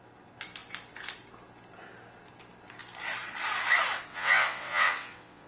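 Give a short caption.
Cordless drill boring a pilot hole through soft metal plate, run in several bursts with the motor's whine rising and falling in pitch.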